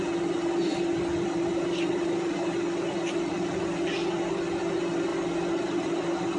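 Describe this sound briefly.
A steady mechanical hum holds one even pitch throughout, with a few faint ticks scattered through it.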